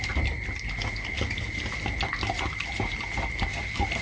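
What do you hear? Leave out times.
Rottweiler mother licking and nosing her newborn puppy, with scattered short rustles and clicks from gloved hands and tissue paper handling the pup, over a steady high-pitched whine.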